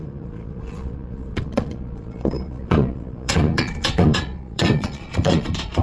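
Hammer blows on metal: a few scattered knocks at first, then a quick, irregular run of sharp blows from about two and a half seconds in.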